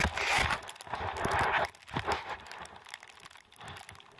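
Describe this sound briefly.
Skis sliding through deep powder snow.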